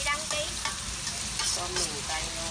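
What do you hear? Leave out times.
Shrimp sizzling in a steel wok while a metal spatula stirs them, scraping and clinking against the pan several times.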